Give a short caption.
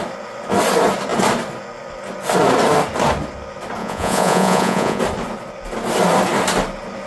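Ridgid K-50 sectional drain machine running steadily.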